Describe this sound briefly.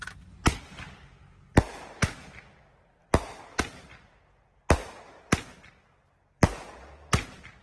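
Phantom Fireworks WiCKED PISSAH 30-shot cake firing.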